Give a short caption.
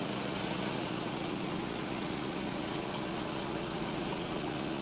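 Woodland Mills HM130 Max band sawmill's gasoline engine running.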